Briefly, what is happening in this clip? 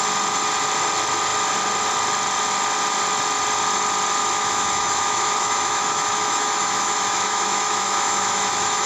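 Milling machine running with a small end mill cutting a lengthwise spline groove into a metal shaft: a steady high-pitched whine of the spindle and cutter, unchanging throughout.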